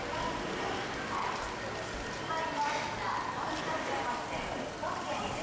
Japonia, Kyōto-fu, Kyōto-shi, Nakagyō-ku, Nishinokyō Ikenouchichō, アクセサリーいしかわ - shopping street
riding a bike along a roof covered market street. (roland r-07)